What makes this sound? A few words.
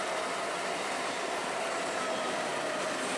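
train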